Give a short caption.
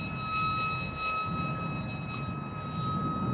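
ParkZone F-27Q Stryker's electric motor and pusher propeller whining as it flies.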